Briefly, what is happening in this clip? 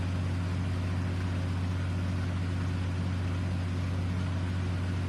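Fishing boat engine idling steadily, an even low-pitched running sound that does not change.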